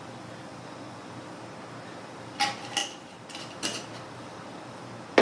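Glass herb jars being handled and set down on a wooden table: a few light clinks and knocks about halfway through, then one sharp click just before the end.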